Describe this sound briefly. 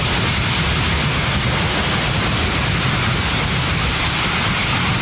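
Raptor rocket engine test-firing into a water-cooled steel plate.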